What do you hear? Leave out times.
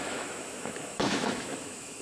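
Dominator Shapeshifter consumer firework going off.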